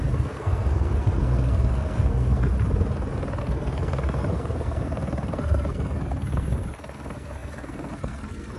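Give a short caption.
Light helicopter landing close by.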